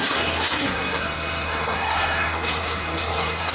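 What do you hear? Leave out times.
Hydraulic excavator's diesel engine running steadily while its bucket breaks up a brick-and-concrete building, with knocks and crashes of masonry at irregular intervals.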